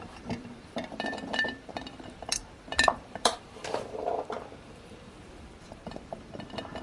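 Fresh cranberries dropped by hand into glass jars, clicking and clinking against the glass in an irregular scatter, some clinks ringing briefly; the loudest come around two and a half to three and a half seconds in.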